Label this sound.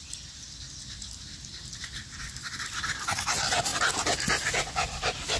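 dog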